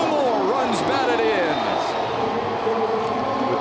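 A broadcast commentator's voice over the steady background noise of a ballpark crowd.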